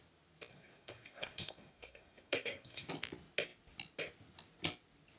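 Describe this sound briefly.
Computer mouse clicking, faint and irregular, in quick flurries with short pauses between them.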